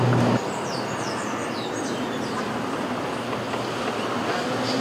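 Street ambience: a steady low engine hum, like traffic, that cuts off abruptly about half a second in, leaving a quieter hush with a run of quick, high, falling chirps from small birds.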